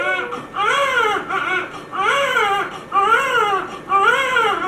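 Premature newborn baby crying: a steady run of short cries, about one a second, each rising and falling in pitch. The parents take the crying for hunger.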